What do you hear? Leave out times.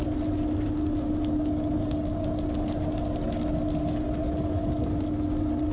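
Fishing boat's engine running, a steady drone with a constant hum over a low rumble.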